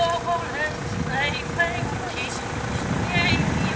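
Chatter of a walking crowd outdoors: short fragments of several voices, some of them high-pitched, over a low steady rumble.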